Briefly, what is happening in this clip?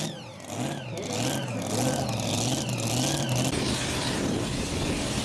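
Mini pulling tractors' racing engines running flat out under load as they drag a weight-transfer sled, several pulls edited together.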